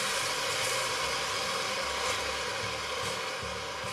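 Hot vegetable broth ladled onto toasted rice in a hot pot, sizzling and hissing loudly as it boils off in steam, easing off a little toward the end as it is stirred in.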